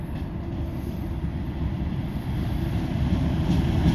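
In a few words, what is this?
diesel locomotive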